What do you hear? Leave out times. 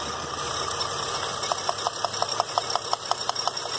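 A 2003 GMC Envoy's 4.2-litre inline-six idles with a misfire while its coil pack connectors are unplugged one by one to find the dead cylinder.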